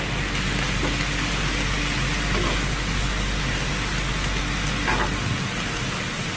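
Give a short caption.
Clams and frozen mixed vegetables sizzling steadily in a hot wok, with occasional short taps and scrapes of a spatula as the food is stirred, the sharpest late on.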